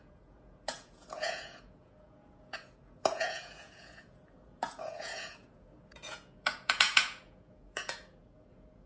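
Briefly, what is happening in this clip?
Metal spoon scraping and clinking against a stainless steel pot and a plate as cooked buckwheat is scooped out and spread.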